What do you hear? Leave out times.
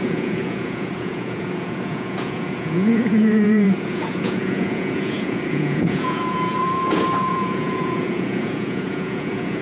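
Automatic tunnel car wash running: a steady hum and hiss of machinery, water spray and cloth brushes sweeping over a car.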